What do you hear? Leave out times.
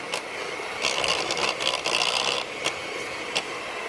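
Electric hand mixer running with its beaters in a stainless steel bowl, beating quark (Topfen) dough with an egg, with scattered clicks of the beaters against the metal.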